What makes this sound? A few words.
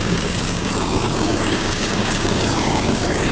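welding torch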